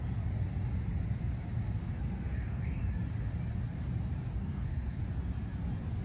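Steady low rumble of downtown city street ambience.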